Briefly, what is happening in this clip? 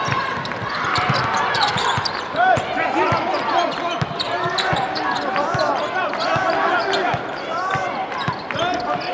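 Basketball game court sound on a hardwood floor: a ball bouncing in repeated knocks, short sneaker squeaks, and indistinct shouts from players and the bench, all echoing in a large arena.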